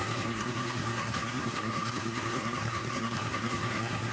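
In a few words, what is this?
motorcycle engine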